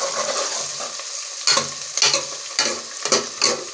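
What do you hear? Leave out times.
Onion, garlic and tomato sizzling in hot oil in a metal pot, with a steel ladle scraping and knocking against the pot again and again as they are stirred.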